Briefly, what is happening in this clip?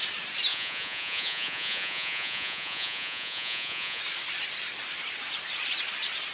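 A large flock of birds chattering together in the hedge and trees: many short, high, falling calls overlapping without a break at an even level.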